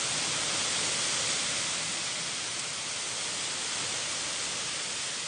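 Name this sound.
rain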